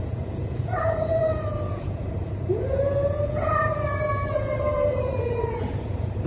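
Domestic cats caterwauling in an aggressive face-off: one long drawn-out yowl about half a second in, then a longer one that rises, holds for about three seconds and sags in pitch before trailing off.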